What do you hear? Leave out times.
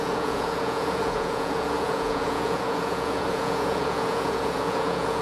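A hobby spray booth's extractor fan running: a steady electric hum with rushing air, unchanged throughout, while the booth is in use for airbrushing.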